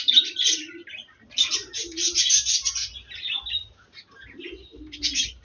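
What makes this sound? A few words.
budgie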